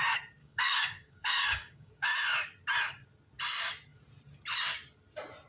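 Three-week-old hill myna chick giving harsh, raspy begging calls, about eight in quick succession, each short, while being hand-fed.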